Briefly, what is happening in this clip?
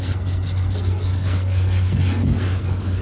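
Cloth rag rubbing gel stain over the wood veneer of a dresser side: soft, irregular wiping strokes, over a steady low hum.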